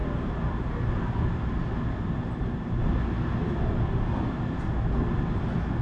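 Steady rumble of kitchen ventilation fans running, with a faint thin high whine held above it.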